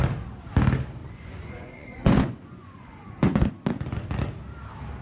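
Aerial fireworks shells bursting in a display: a series of sharp booms, two single ones early, a quick rattle of several in the middle, and another near the end.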